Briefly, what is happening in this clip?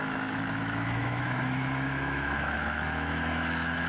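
BMW F800GS parallel-twin engine running under way, its note rising and falling as the rider opens and closes the throttle through bends.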